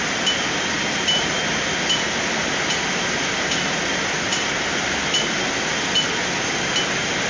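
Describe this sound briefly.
Motor-driven valve lapping machine running, grinding diesel cylinder-head valves in against their seats.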